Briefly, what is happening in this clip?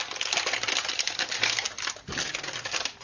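Clear plastic bag crinkling and rustling in the hands as a cable is handled inside it, in a dense run of irregular crackles.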